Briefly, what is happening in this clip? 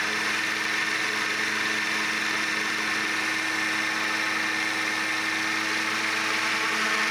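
Radio-controlled scale AS350 helicopter spooling up.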